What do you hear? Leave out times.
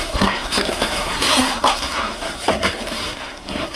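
Cardboard box being handled and tilted.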